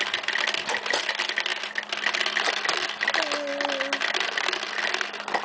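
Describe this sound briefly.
Plastic push-down spinning toy whirring and clattering.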